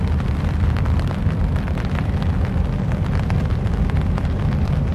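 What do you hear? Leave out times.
Wind buffeting the microphone in a steady low rumble, with rain falling.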